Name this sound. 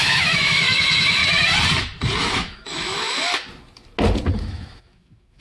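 cordless drill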